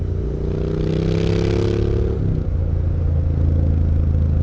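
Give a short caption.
Triumph Street Scrambler 900 parallel-twin engine through Zard aftermarket exhaust pipes, heard while riding. The engine note rises and falls with throttle and gear changes.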